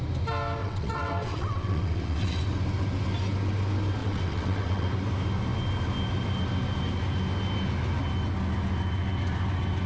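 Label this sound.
freight train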